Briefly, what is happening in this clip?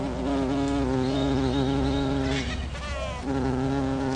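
A flying insect buzzing close by in a steady droning hum, breaking off and starting again several times.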